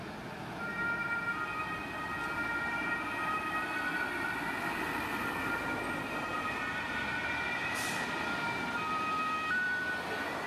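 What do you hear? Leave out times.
German emergency-vehicle two-tone sirens from a passing fire-brigade convoy, several sounding at once and overlapping, over the diesel engines and tyres of the passing trucks.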